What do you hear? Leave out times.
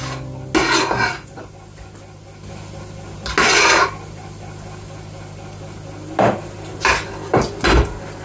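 Kitchenware clatter: a frying pan, plate and utensils knocked and scraped at irregular intervals.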